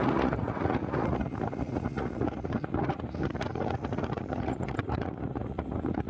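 Heavy wind buffeting on the microphone of a motorcycle rider moving at road speed, with the motorcycle running underneath.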